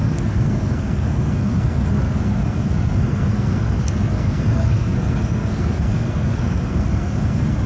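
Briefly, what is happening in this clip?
Steady low rumble of airflow and engines inside the cabin of a Boeing 787-10 airliner descending to land.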